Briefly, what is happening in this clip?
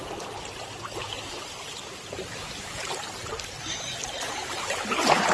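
Sea water lapping and trickling among the breakwater's rocks.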